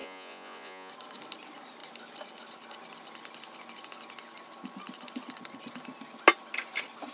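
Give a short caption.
Block of Grana Padano rubbed on a flat handheld metal grater, faint rasping strokes with scattered light ticks.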